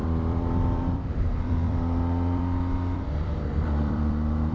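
BMW GS motorcycle engine pulling steadily up a climb, its note easing briefly about a second in and again a little after three seconds, over heavy wind buffeting on the microphone.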